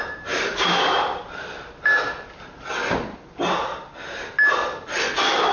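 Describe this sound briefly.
Hard, rhythmic breathing of a man jerking two 20 kg kettlebells: quick gasps and snorting breaths.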